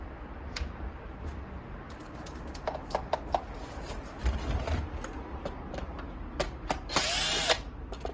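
Porter-Cable 20V cordless drill/driver backing a screw out of the keyboard's plastic base. It runs once for about half a second, spinning up and then stopping, after a few light clicks.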